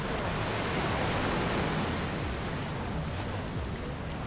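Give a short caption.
Waves breaking and washing up the beach.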